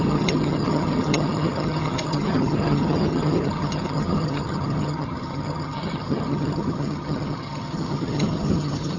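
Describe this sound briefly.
Loud wind buffeting on a handlebar-mounted GoPro's microphone while cycling on asphalt, mixed with tyre rolling noise.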